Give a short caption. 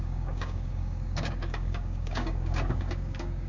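JCB 3DX backhoe loader's diesel engine running steadily as the rear bucket digs soil.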